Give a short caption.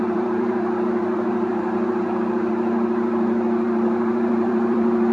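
A faint, steady two-note hum.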